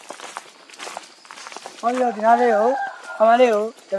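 Footsteps with scattered clicks and rustles over ground littered with dry bamboo and debris. From about halfway in, a man's voice takes over and is the loudest sound.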